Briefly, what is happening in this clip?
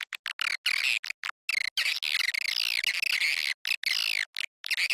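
Swiftlet lure call: a recorded track of swiftlet twittering, played to draw swiftlets to a nest house.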